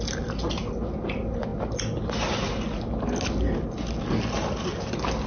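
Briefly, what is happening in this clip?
A person chewing a mouthful of Philly cheesesteak, faint wet chewing with small scattered clicks.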